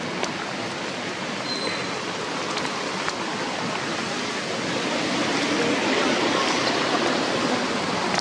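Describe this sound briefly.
Steady rushing of water.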